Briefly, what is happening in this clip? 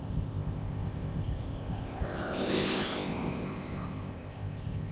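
Wind buffeting the microphone of a camera on a moving road bike, a steady low rumble mixed with tyre-on-asphalt noise.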